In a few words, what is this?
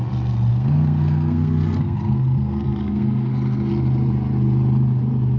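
monster truck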